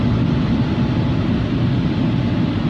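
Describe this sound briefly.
WashTec automatic rollover car wash machine running, heard from inside the car as a steady rushing rumble.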